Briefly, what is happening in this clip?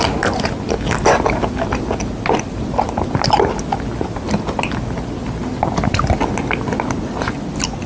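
Fresh figs being bitten and chewed.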